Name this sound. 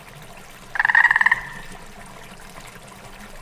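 frog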